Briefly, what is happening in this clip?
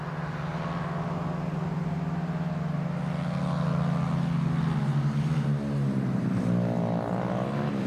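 Racing karts' small engines running.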